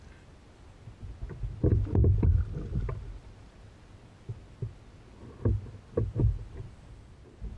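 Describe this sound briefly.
Irregular knocks and thumps on a plastic kayak hull.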